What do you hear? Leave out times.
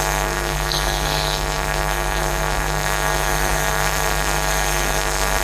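Steady electrical mains hum, a buzz made of many even tones picked up by the recording chain.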